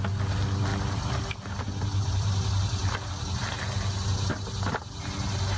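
Sweet potatoes being dropped into a plastic bucket: a few irregular knocks and clunks. Under them runs a loud, steady motor hum.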